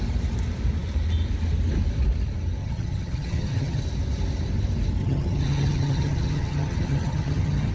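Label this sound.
car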